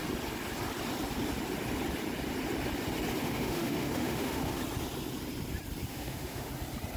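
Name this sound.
ocean waves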